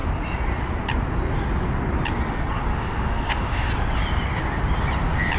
Thamesmead, UK - Southmere 3
Recorded with a stereo pair of DPA 4060s and a Marantz PMD661.